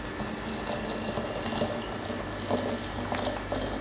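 Hot water being poured from a stainless-steel kettle into the glass lower bulb of a Cona vacuum coffee maker: a faint, steady trickle of filling, with a few light clicks in the second half.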